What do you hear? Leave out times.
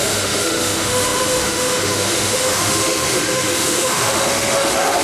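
Steady room din and hum of a large cathedral interior.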